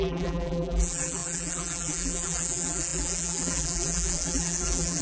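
A steady high-pitched hiss that starts abruptly about a second in.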